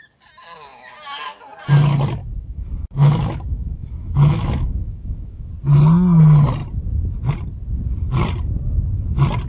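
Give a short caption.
Male lion roaring.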